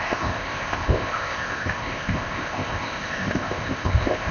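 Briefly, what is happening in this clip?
Electric hand mixer running, its beaters whirring through creamed butter and sugar in a glass bowl.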